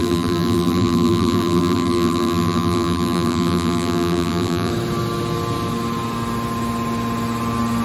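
Hydraulic pump unit of a scrap-metal baler running: a steady electric-motor-and-pump hum with a few fixed tones, easing slightly about five and a half seconds in and picking up again near the end.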